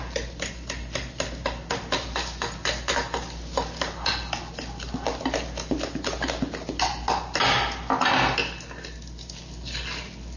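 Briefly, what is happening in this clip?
A fork beating a wet cake batter of egg, sugar and margarine by hand in a glass dish.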